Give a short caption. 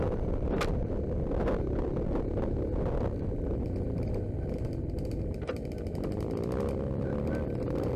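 Dirt bike engine running loudly.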